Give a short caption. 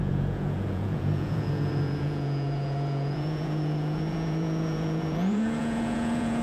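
Sea-Doo jet ski's Rotax engine at full throttle.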